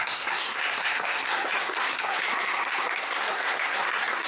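Audience applauding: many hands clapping together in a dense, even applause that breaks out all at once.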